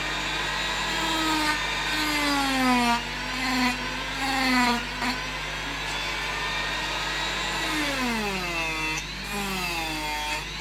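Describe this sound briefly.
Hand-held rotary power carving tool cutting into a wooden carving, its motor pitch sagging as the cutter bites and rising again as pressure eases, over and over. The bulk is being taken off the dog's head.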